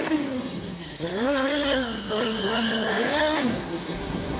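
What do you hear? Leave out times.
A high-revving vehicle engine worked hard in rapid throttle blips.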